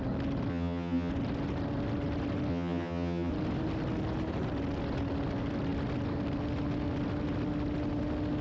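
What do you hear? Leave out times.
Kawasaki ZX-12R inline-four sportbike engine at full throttle from a standing start.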